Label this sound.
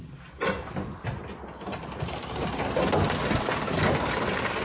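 machine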